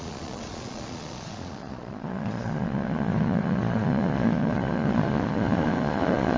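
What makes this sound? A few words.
tram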